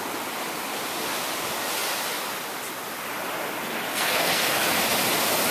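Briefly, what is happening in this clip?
Ocean surf washing in over a sandy beach.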